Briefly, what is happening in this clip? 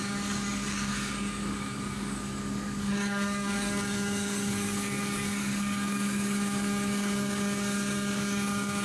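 Water-cooled CNC router spindle milling aluminium sheet: a steady hum under a high cutting whine and the hiss of chips being thrown.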